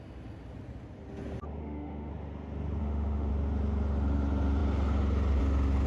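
Heavy diesel truck-and-dog tipper driving past close by: a low steady engine note with tyre noise on the road, growing louder from about two and a half seconds in as the truck nears. Before that, a fainter passing semi-trailer tipper, and a few sharp clicks near the end.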